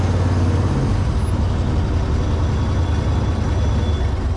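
Vehicle engine running steadily and loud, its low hum changing in tone about half a second in.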